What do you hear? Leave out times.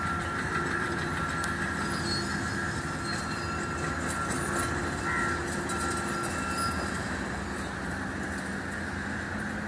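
Diesel engines of a crawler excavator and a single-drum road roller running steadily.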